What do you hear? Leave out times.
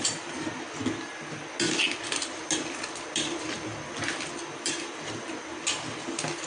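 Metal spatula knocking and scraping against a stainless steel pot while stirring crab and vegetables, in irregular clinks all through.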